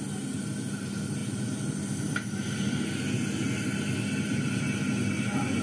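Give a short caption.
A loud, steady hum and rushing noise with a constant low drone that runs unchanged, with no clear speech over it.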